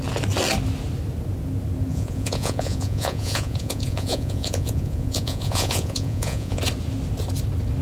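Freezer tape being handled: a strip pulled and torn with one loud tearing sound about half a second in, then a run of short crackles and clicks as the tape is wrapped and pressed around a phone on a plastic ruler.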